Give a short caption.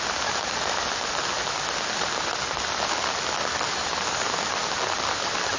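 Steady rain falling on garden foliage and a pond: an even hiss with many separate drops ticking through it.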